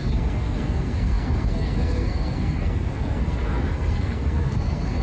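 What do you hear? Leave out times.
Outdoor ambience: a steady low rumble, with faint high chirps from birds now and then.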